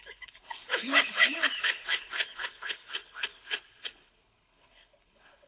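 A woman laughing hard in a quick run of ha-ha pulses, about five a second, that fades out a little after three and a half seconds in.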